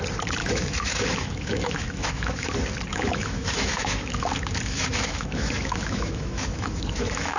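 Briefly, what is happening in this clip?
Lumps of wet white sand-cement crumbled by hand into a tub of water: sand and broken pieces patter and splash into the water in irregular crackly bursts.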